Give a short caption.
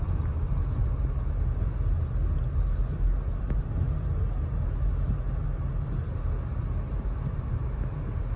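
Steady low rumble of a car driving on a snow-covered road, engine and tyre noise heard from inside the cabin, with a few faint brief swishes of the windshield wipers.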